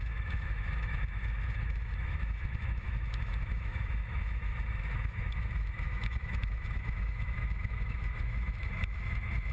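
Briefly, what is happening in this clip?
Honda VFR750 motorcycle's V4 engine running steadily under way over a heavy low rumble of wind and road noise. Its pitch drifts slowly down.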